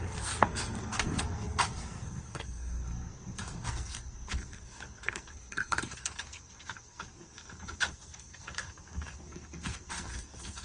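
A cat eating from a bowl: faint, irregular little clicks and smacks of chewing.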